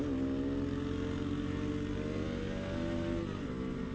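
Motorcycle engines running hard in a road race, led by the Bajaj Pulsar RS200's single-cylinder engine under acceleration, with a Royal Enfield Bullet alongside. The engine pitch dips briefly and recovers twice, just after the start and again about three and a half seconds in.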